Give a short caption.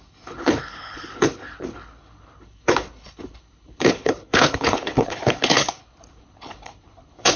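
Clear plastic VHS clamshell cases being handled, opened and closed: irregular clusters of clacks, clicks and rattles of hard plastic.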